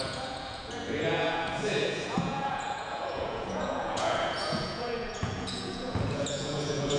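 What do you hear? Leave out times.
Basketball bouncing on a hardwood gym floor during play, with players' voices calling out, echoing around a large gym.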